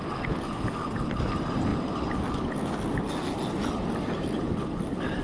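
Spinning reel being wound under load against a big fish, a steady whir with scattered light clicks, over heavy wind and surf noise.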